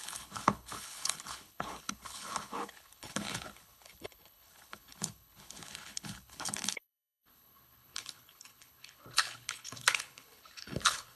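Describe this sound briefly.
Hands squeezing and pressing slime. First come loud wet pops of trapped air bubbles.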